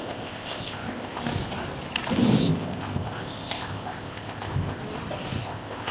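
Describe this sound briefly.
A horse loping in an arena of sand footing, its hoofbeats coming as uneven dull thuds with small clicks between.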